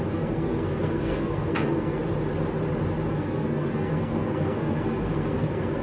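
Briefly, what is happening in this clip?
Steady low mechanical hum, like a small motor running.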